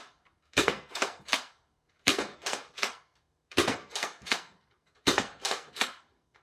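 Nerf dart blaster being primed and fired again and again. Each shot is a tight cluster of three or four sharp plastic clacks, one about every second and a half.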